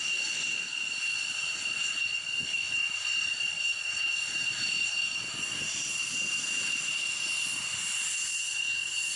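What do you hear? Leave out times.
Jet turbine running steadily: a high, even whine with fainter higher overtones above it, over a low fluttering rumble.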